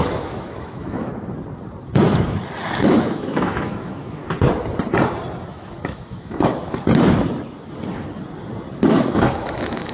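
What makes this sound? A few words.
fireworks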